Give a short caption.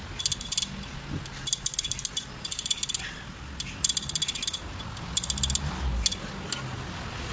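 Bursts of small metal clicks and rattling as an oiled diesel injection pump part is worked by hand against a steel bench vice, over a steady low rumble.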